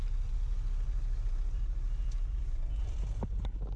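Truck's diesel engine running steadily, a loud low rumble heard from inside the cab, with a few sharp clicks about three and a half seconds in.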